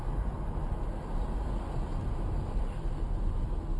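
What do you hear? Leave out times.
Steady road noise of a car driving at highway speed, engine and tyre rumble heard from inside the cabin.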